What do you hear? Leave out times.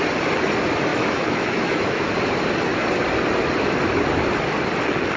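Pailón del Diablo waterfall heard close up: a loud, steady rush of falling water.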